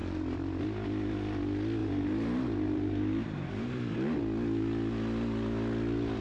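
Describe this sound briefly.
KTM 450 SX-F motocross bike's single-cylinder four-stroke engine ridden hard, its pitch rising and falling again and again as the throttle is opened and shut.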